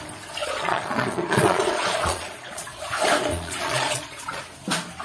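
Muddy, knee-deep water splashing and sloshing in uneven surges, with a few sharper splashes.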